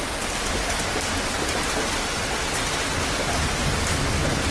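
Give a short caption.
Steady rain falling, with low rolls of thunder rumbling up several times through it.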